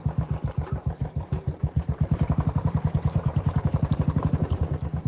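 Royal Enfield Bullet 350's single-cylinder engine running under way with a fast, even beat, getting a little louder from about two seconds in, with a few faint clicks over it.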